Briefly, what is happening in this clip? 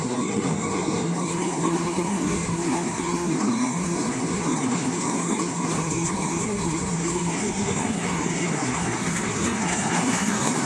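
Iseki combine harvester's diesel engine and harvesting machinery running steadily as it cuts and threshes standing rice: a loud, even drone with a constant low hum.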